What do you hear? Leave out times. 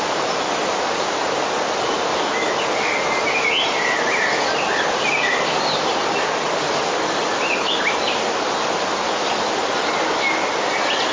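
Common nightingale singing over steady background noise.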